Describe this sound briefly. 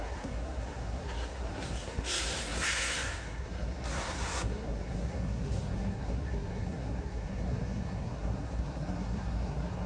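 GE diesel-electric freight locomotives running under power as they pull a train past close by, a steady deep engine rumble.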